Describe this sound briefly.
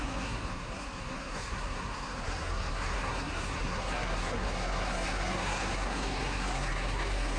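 Diesel engines of loaded Tata tipper trucks running as they drive past on a dirt track. The sound grows louder as a truck approaches and is loudest.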